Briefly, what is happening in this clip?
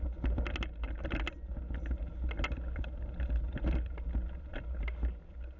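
Mountain bike riding down a rough trail, heard from a GoPro on the bike or rider. Wind and vibration make a constant low rumble on the microphone, with frequent sharp clicks and rattles of the bike over bumps.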